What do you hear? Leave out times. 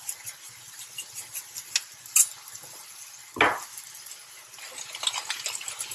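Seasoning shaken and ground over a skillet of ground pork: light scattered ticks from a salt shaker.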